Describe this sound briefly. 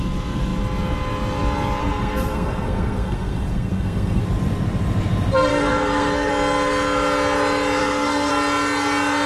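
Norfolk Southern EMD SD40-2 diesel locomotive sounding its air horn for grade crossings.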